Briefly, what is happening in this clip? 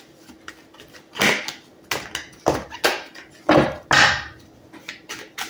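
Tarot deck being shuffled by hand: a string of soft card clicks and taps.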